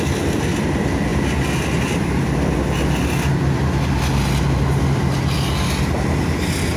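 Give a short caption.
A freight train passing close by, led by GE AC4400CW diesel-electric locomotives.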